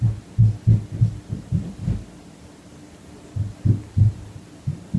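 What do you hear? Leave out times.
Muffled footsteps thudding through the floor as someone walks away from the room.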